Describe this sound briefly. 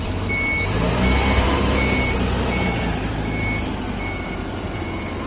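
Toyota torque-converter forklift reversing.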